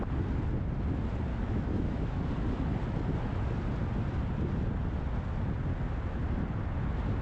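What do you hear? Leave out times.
A car driving: a steady low rumble of engine and road noise, unchanging throughout.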